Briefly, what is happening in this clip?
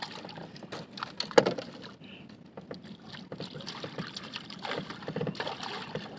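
Water sloshing and lapping around a small wooden outrigger fishing boat, with scattered knocks and clicks from the hull and the fishing tackle while a grouper is brought up to the surface.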